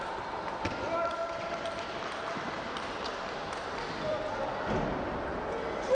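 Celluloid table tennis ball clicking off bats and the table in a rally: a few sharp, irregular clicks, over steady crowd chatter.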